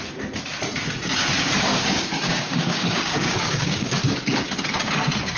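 Dogs growling in rough play, a rough, uneven low rumble, with many quick clicks and scrabbles from paws on a wooden floor.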